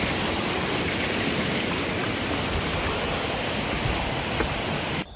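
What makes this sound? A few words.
stream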